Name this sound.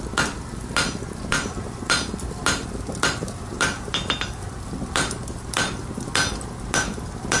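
hammer on anvil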